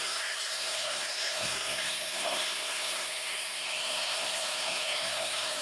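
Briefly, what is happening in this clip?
Handheld angle grinder running with a steady whine, its disc grinding the steel blade of a sickle with a harsh, rasping hiss.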